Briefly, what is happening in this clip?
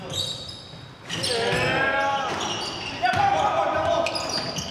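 Basketball game on a hardwood gym floor: the ball bouncing as it is dribbled, sneakers squeaking in short rising and falling chirps, and players' voices calling out, all echoing in the hall.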